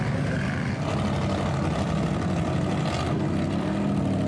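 Loud, steady engine noise from off-road trucks running.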